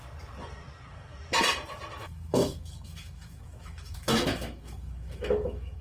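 Metal cooking pots and a kettle being handled and set down, giving four separate clanks, the sharpest about two and a half seconds in, with a short metallic ring after the last one near the end.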